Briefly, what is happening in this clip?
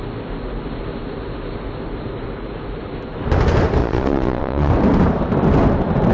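Heavy rain pouring steadily.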